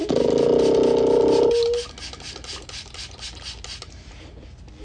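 A hairbrush raking through long curly wig hair: a loud, even rasp lasting about two seconds, then fainter scratching.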